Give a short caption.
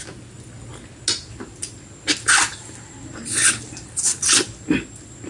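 Balut quail eggshells being cracked and peeled by hand: a scattered run of light, sharp clicks and crackles.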